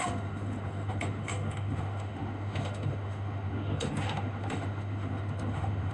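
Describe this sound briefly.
Small scattered clicks and taps as a screw and a ceramic lamp holder are fitted by hand into a metal desk-lamp shade.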